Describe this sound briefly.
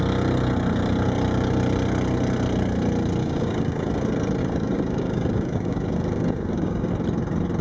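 A small boat's engine running steadily under way.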